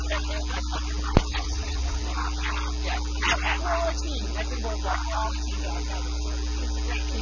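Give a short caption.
Steady electrical mains hum with a thin high whine above it, and faint voices in the background now and then.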